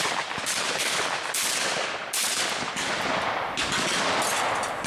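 Shotguns firing a quick, uneven string of shots, one every half second to a second, each trailing off in echo.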